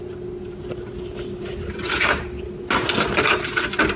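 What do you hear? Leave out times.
A dried, dye-soaked shibori scarf being pulled off its wrapping pole and opened out by hand.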